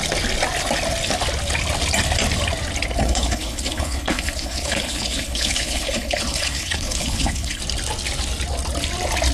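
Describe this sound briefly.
Running tap water pouring over a CRT TV's printed circuit board and splashing into a basin of soapy water, with a few sharp clicks as the board is handled.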